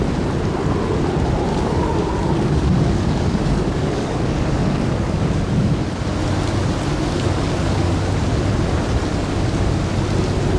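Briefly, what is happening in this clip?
Steady rain of a thunderstorm.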